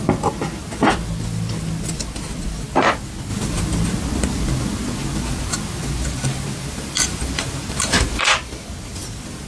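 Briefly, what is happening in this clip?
Small rusty revolver parts being handled on a workbench: scattered metal clicks, taps and light scrapes, with about six louder knocks spread through.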